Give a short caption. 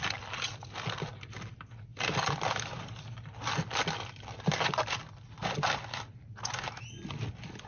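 Lettuce leaves, cucumber and red onion tossed with tongs in a glass bowl.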